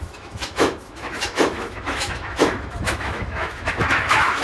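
Thin steel sheet being handled and flexed at a workbench: sharp metallic rattling strokes come about once a second, with scraping and rustling of the sheet in between, denser near the end.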